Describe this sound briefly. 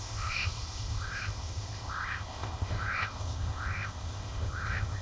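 Domestic duck quacking repeatedly.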